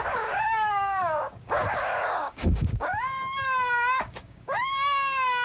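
Kitten meowing: four drawn-out, high-pitched cries of about a second each, with a sharp thump a little past the middle.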